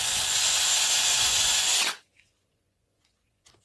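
DeWalt XR cordless drill running at a steady speed, a drill bit reaming out the body-clip hole in a plastic RPM shock tower mount; the drill cuts off about halfway through.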